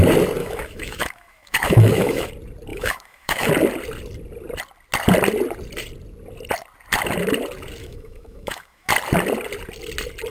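Water splashing and sloshing around a camera held under water, in six regular surges about every two seconds, each starting sharply and fading.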